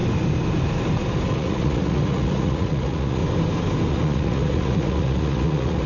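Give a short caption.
Steady drone of a 1979 Dodge D300 pickup cruising at highway speed, heard from inside the cab: its 360 V8 with four-barrel carburettor, mixed with tyre and wind noise. A low rumble dominates.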